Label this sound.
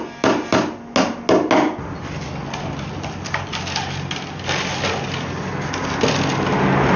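hammer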